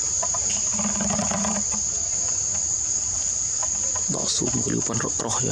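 Steady high-pitched drone of forest insects, with short voice-like sounds about a second in and again from about four seconds in.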